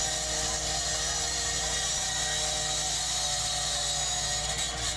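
Power cutter running steadily as it cuts into a steel folding shop gate, a harsh grinding hiss over a steady motor tone. It cuts off near the end.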